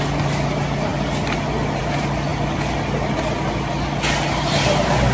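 Steady low mechanical hum with an even background hiss. A rush of louder hiss comes in about three and a half seconds in.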